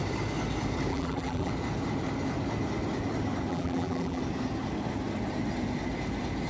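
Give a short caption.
Pakistan Railways diesel-electric locomotive engine running as it pulls a passenger train slowly out of the station, passing close by. The sound is loud and steady throughout, with a faint whine over the engine.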